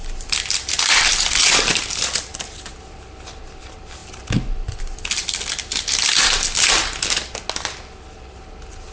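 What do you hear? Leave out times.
Foil packs of 2016 Panini Contenders football cards being torn open and crinkled by hand.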